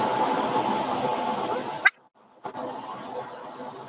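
Background noise with a faint steady hum coming through participants' open microphones on a video call. About two seconds in there is a sharp click and a brief dropout, and the noise then comes back quieter.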